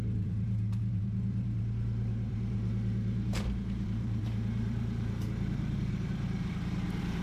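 Swapped Toyota 1JZ VVTi straight-six idling steadily on its own, warm enough now after a cold start to hold idle without help. A single sharp click sounds about three and a half seconds in.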